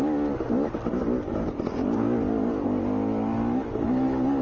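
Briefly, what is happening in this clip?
2022 KTM 250 XC two-stroke dirt bike engine being ridden on a trail, revving up and down continuously with the throttle. Its power valve is freshly tuned.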